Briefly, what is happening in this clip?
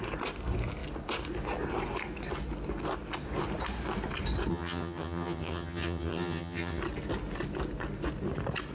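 A person biting into whole shrimp, crunching the shells and chewing, heard as a dense run of small crisp crackles with a few louder bites.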